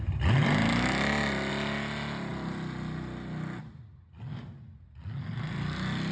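1989 box Chevy's engine revving through its newly installed muffler and exhaust. A long rev climbs in pitch and slowly falls away, there is a short blip about four seconds in, then another rev near the end.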